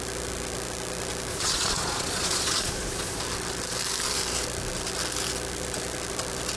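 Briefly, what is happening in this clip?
Paper quilt pattern rustling and crinkling in short bursts as hands smooth it flat and pin it over fabric, with a steady low hum underneath.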